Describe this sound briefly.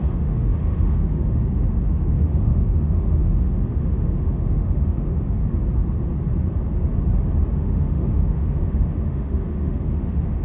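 Steady low rumble of a moving car's tyres and engine heard from inside the cabin, with a few oncoming cars briefly passing by.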